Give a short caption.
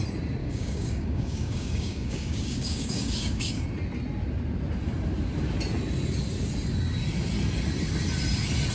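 CSX intermodal freight train's double-stack well cars rolling past at close range: a steady rumble of steel wheels on rail.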